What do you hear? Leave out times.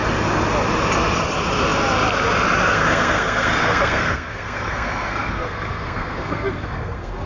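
Pipistrel Virus light aircraft's engine and propeller droning in flight.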